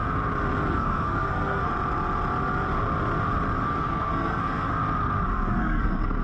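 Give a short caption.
Onboard audio of a 305 sprint car's V8 engine running continuously on track, its pitch wavering with the throttle.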